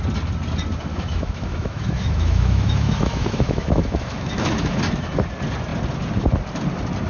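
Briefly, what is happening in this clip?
Open WWII-era military Jeep driving over a rough, broken road surface: a steady low engine and road rumble.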